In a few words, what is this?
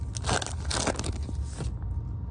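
card pack wrapper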